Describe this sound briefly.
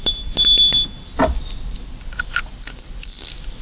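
Spinning fishing reel being put back together.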